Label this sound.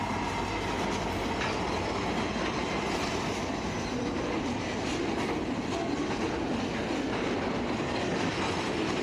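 freight train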